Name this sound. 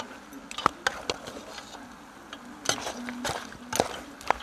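spoon in pot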